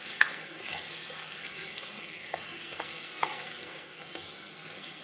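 Wooden spatula stirring a thick chicken gravy in a pan, over a faint sizzle of the hot gravy. There are a handful of short sharp taps as the spatula knocks against the pan.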